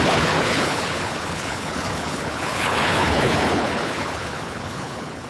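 Hurricane winds and driving rain: a dense rush of noise that swells at the start and again about two and a half seconds in, then eases toward the end.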